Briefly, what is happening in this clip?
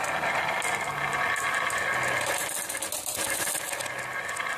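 Marbles and small toy vehicles rolling and clattering down a marble-run track and ramp.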